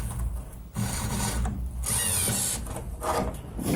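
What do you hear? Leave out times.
Repeated short bursts of mechanical whirring and rubbing from a 3D-printed ABS clutch rig and its hobby servo being worked by hand, some bursts rising or falling in pitch.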